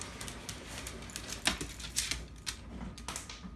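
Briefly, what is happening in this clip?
A dog's claws clicking irregularly on tile and wooden floors as she walks.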